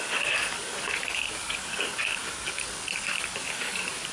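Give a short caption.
Chewing a sweet fried dumpling cake (Johnny cake) close to the microphone.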